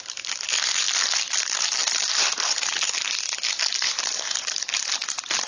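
Foil wrapper of a trading-card pack crinkling steadily as it is handled and opened, a dense crackle of many small crinkles that dies away near the end.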